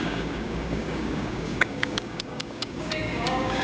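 Store background sound: a steady low hum, with a quick run of light clicks about halfway through and faint distant voices near the end.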